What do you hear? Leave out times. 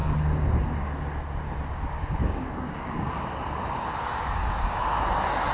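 Wind rushing over a handlebar-mounted camera's microphone on a moving bicycle, with road noise.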